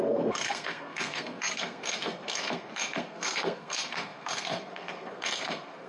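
Ratchet wrench clicking in a steady rhythm, about two clicks a second, as it turns a fastener on a Stanley chainsaw's engine, fading to a few fainter clicks near the end.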